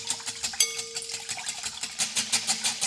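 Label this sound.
mixer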